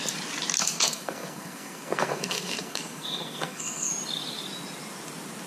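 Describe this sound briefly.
Scattered light clicks and metal knocks of an air rifle's screw-on silencer being handled and fitted back onto the threaded barrel.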